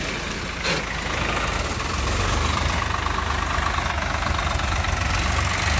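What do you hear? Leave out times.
Two Swaraj tractors' three-cylinder diesel engines running steadily at moderate revs as the tractors are turned and driven slowly across a field.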